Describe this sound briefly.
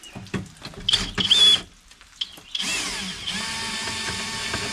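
Cordless FLEX drill/driver cranking a travel trailer's stabilizer jack, running in bursts.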